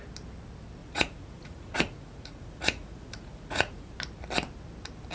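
A small tarnished ferrocerium fire steel struck with a metal striker: about six sharp rasping scrapes, a little under a second apart, with a few lighter ticks between them.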